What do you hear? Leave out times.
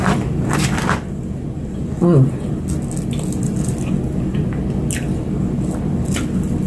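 Close-up biting and chewing of crispy battered, deep-fried food.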